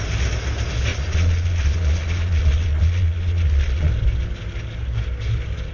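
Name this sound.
car engine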